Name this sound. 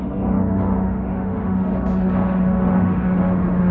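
aircraft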